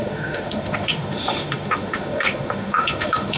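A samosa deep-frying in hot oil in a pan: the oil sizzling quietly, with irregular small crackles and pops from the bubbles.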